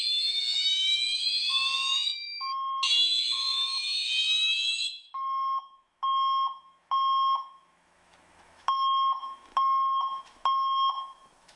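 Fire alarm notification appliances sounding in alarm. A dense, high buzzing horn tone sounds over short beeps, breaks briefly and then cuts off about four and a half seconds in. After that a horn beeps in the temporal-three evacuation pattern: three beeps, a pause, three more.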